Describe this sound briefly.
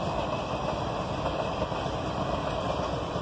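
Passenger coaches of a Janshatabdi Express rolling past on the track, with a steady noise of wheels running on rail.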